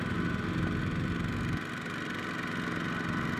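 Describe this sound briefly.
Single-cylinder diesel engines of Kubota RT120 walking tractors running steadily as they pull trailers through a muddy rice paddy.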